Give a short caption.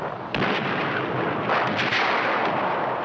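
Battle sounds of gunfire and artillery: a few sharp bangs.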